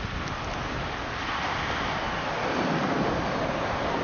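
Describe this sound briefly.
Pacific surf breaking and washing up over a rocky sand beach, with wind rumbling on the microphone.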